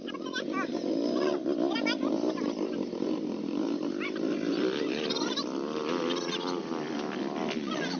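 Small trail motorcycle engine revving hard under load on an uphill climb, its pitch wavering up and down as the throttle is worked.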